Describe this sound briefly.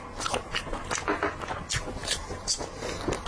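Close-miked eating sounds of spicy braised lamb shank being chewed: a steady stream of irregular wet smacks and mouth clicks, with meat pulled from the bone by hand.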